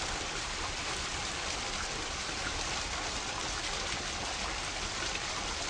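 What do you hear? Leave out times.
Backyard pond waterfall splashing steadily as water spills down stacked-stone cascades and drops about two feet into the pond, pumped at about 4,000 gallons an hour.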